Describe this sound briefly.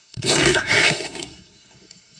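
Flour being scooped with an enamel bowl.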